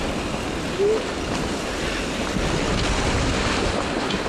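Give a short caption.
Wind buffeting the microphone over the steady rumble of mountain-bike tyres rolling along a dirt trail.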